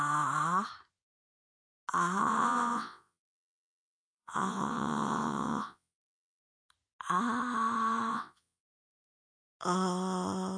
Say Aaaaaah
Quiet 'Aaaaah' sounds, like you would make with a doctor or dentist looking down your throat. Recorder is female.
doctor, vocal, voice, nonverbal, female, speech, vocal-request, dentist, woman, girl